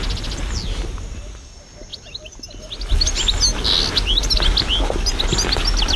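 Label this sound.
bird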